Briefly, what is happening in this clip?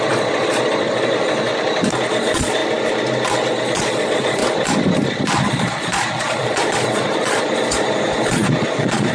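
Steady hum of workshop machinery with scattered sharp metallic clinks as flat steel bars are handled on a concrete floor.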